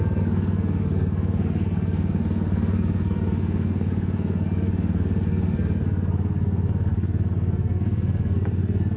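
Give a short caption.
Small petrol engine of an Autopia ride car running steadily with a low drone.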